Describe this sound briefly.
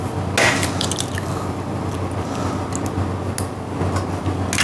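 Eggshells cracked and broken apart by hand while eggs are being separated.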